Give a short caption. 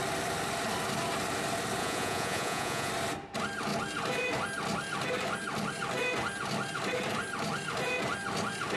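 ATM cash dispenser mechanism running a cycle: motors and transport whirring steadily, with sharp clicks and a motor whine that steps up and down in pitch.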